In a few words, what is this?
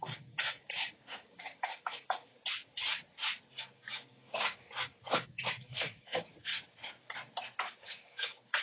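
paintbrush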